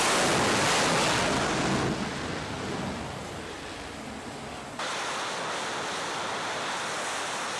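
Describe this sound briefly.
F/A-18 jet engines at full power during night catapult launches from a carrier deck: three long stretches of loud jet noise, each starting suddenly and fading away as the jet leaves.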